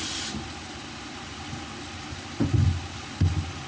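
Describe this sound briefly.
A knock.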